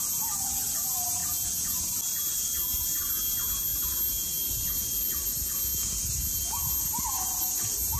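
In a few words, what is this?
mortar and pestle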